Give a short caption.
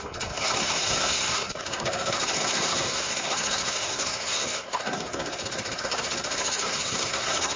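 Burt wood lathe running with a turning tool cutting the spinning blank: a steady rough scraping noise from the cut.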